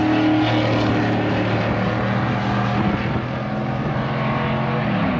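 Car engine held at high revs on a drag-strip pass, a steady pitched drone that drops in pitch near the end as the throttle eases off.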